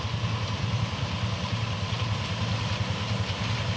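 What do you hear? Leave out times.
John Deere 6620 combine running steadily as it harvests corn: the drone of its turbocharged diesel engine mixed with the whir of the header and threshing machinery. It grows gradually louder as the machine comes closer.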